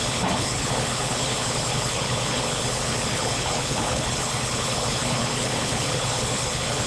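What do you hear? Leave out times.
Portable bandsaw mill's gasoline engine running steadily, with a constant high hiss over it.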